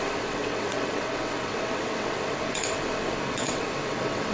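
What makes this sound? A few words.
computer keyboard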